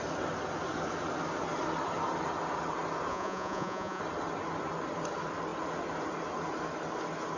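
Steady hum and fan-like rush of a patrol SUV, its engine idling with the blower running, heard by a body-worn camera at the open rear door. A single short click comes just after the start.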